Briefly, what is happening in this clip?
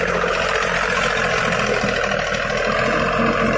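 Deutz-Fahr Agrolux 50 tractor's diesel engine running steadily under load as it drives a Shaktiman rotavator through the soil by its PTO, the rotor blades churning the earth.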